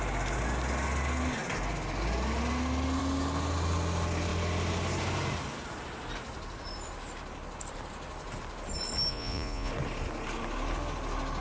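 Diesel engine of a side-loader garbage truck running as it moves along the kerb. It revs up, then drops back about five and a half seconds in. A few short, sharp sounds follow near the middle before the engine picks up again as the truck pulls up at the next bin.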